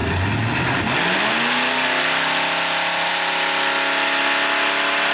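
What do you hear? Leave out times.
Two Ford Lightning pickups' V8 engines at a drag strip start line: revving up and down, settling.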